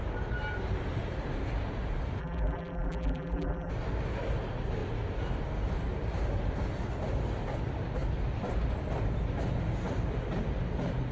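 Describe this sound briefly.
Freight train's covered hopper cars rolling past close by: a steady rumble of steel wheels on the rails, with scattered clacks as the wheels cross rail joints.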